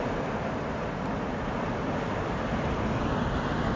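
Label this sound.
sea water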